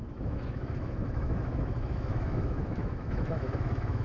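Motorcycle engine running steadily while riding along, with wind rushing over the camera's microphone.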